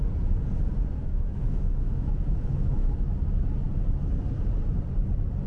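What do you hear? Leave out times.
Steady low rumble of a car driving at road speed, heard from inside the cabin: engine and tyre noise on the road surface.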